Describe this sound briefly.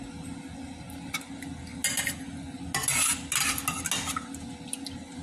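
A metal ladle clinks and scrapes against a stainless steel pot as sauce is stirred and ladled.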